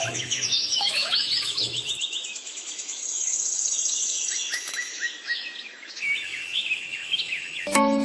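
Birds chirping, with many quick high calls overlapping and a fast high trill in the middle.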